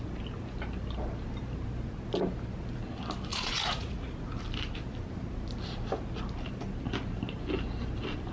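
A person biting into a crisp, consommé-dipped birria taco, a crunchy bite loudest a little under three and a half seconds in, then chewing with scattered small clicks.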